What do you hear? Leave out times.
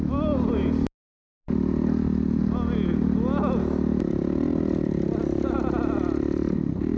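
Off-road vehicle engine running and revving, its pitch repeatedly rising and falling in quick sweeps.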